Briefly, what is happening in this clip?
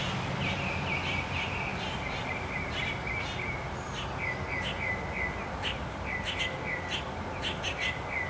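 Several wild birds calling over a steady low rumble.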